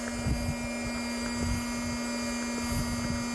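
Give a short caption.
Steady hum of a small electric motor, with the irregular low thumps and air rush of a hand-held air pump being stroked to top up an inflatable boat's chamber.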